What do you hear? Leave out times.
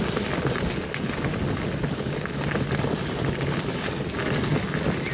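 Bicycle tyres rolling over a gravel path: a steady crunching hiss with fine crackles throughout.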